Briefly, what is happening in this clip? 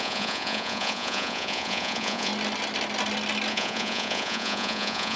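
Small electric motor of a homemade lathe running steadily.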